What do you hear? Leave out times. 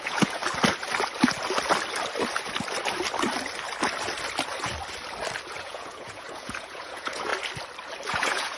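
Feet in sneakers wading and kicking through a shallow river, splashing and sloshing the water in many irregular splashes.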